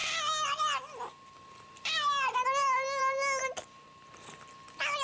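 A cat yowling in three long, wavering calls, each about a second and a half, with short pauses between them.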